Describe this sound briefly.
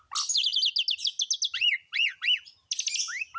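Asian pied starling (jalak suren) singing nonstop in a long, varied run of whistles, fast rattling trills and harsher notes, with only brief pauses.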